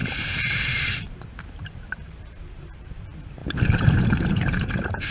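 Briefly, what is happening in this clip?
Scuba diver breathing underwater through a regulator.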